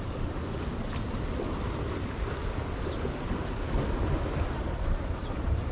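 Wind buffeting the camera microphone with a low rumble, over a steady wash of small waves on the shore. The gusts come a little stronger from about three and a half seconds in.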